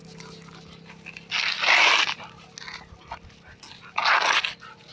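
A dog giving two loud, rough vocal bursts: the first about one and a half seconds in and lasting most of a second, the second shorter, just past four seconds.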